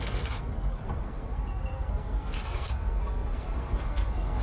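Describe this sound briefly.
Aluminium foil crinkling in a few short rustles as a foil packet is folded and handled, over a low steady hum.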